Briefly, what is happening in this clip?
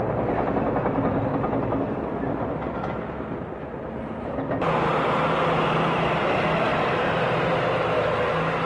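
Diesel engines of heavy road-building machinery running continuously.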